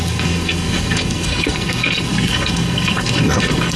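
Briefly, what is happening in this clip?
Chewing and wet mouth sounds of a person eating a large bacon burger.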